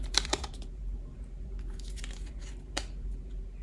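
Crinkling and clicking of a small perfume sample's packaging being handled: a cluster of short crinkles in the first second, then a few scattered ones and a sharper click about three seconds in.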